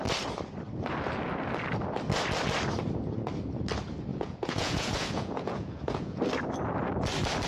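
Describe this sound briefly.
Rapid 9mm pistol fire from a CZ Shadow 2 shooting 147-grain loads: loud shots in fast strings, with short pauses between the strings.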